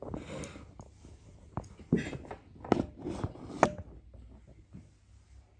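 Close handling noise: rustling with three sharp knocks or clicks about a second apart in the middle.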